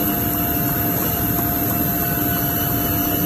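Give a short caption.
Steady mechanical noise of workshop machinery.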